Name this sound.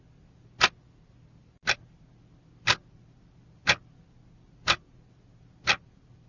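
clock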